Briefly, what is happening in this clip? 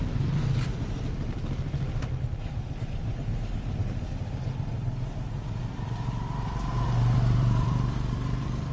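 Street traffic: motor vehicles running past.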